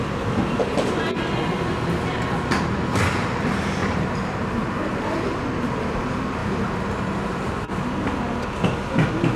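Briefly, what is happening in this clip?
A steady rumbling background noise with indistinct voices murmuring, and a few faint knocks.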